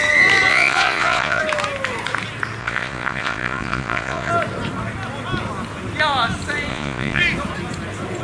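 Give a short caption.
Rugby players shouting and calling to each other on the field.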